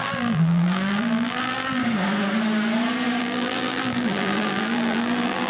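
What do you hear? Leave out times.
Renault Clio R3 rally cars' naturally aspirated 2.0-litre four-cylinder engines revving hard through repeated gear changes, the pitch climbing and dropping again and again.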